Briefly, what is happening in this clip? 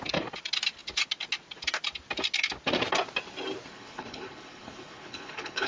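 Scattered light metallic clicks and taps as aluminium extrusion rails and angle brackets are handled and fitted together.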